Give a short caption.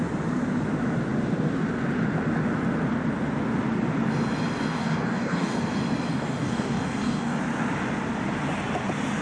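Passenger train crossing the railway bridge, a steady rumbling run of wheels on rails.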